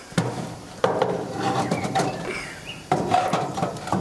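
Baking paper being slid across a gas grill's metal upper rack: paper rustling and scraping over the bars, with a few sharp knocks.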